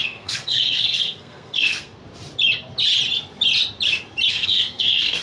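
Pet parrots chirping and squawking in a run of short, high-pitched calls, about two a second, with a brief lull partway through.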